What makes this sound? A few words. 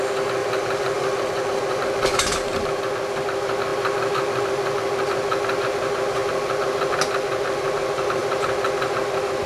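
milling machine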